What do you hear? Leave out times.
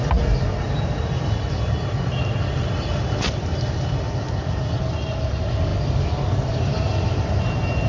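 Steady low rumble of city street traffic in the background.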